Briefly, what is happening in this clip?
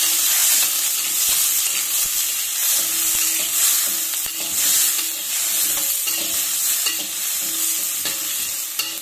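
Shallots, garlic and shrimp sizzling in hot oil in a wok, stirred and scraped with a metal spatula.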